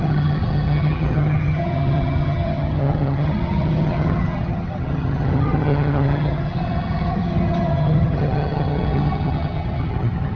Beitou, Taipei - Graduation
Elementary School Graduation, Sony PCM D50 + Soundman OKM II